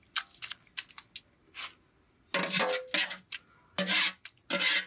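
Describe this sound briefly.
Metal ladle scraping cooked onion-tomato masala out of an aluminium pot into an iron kadai.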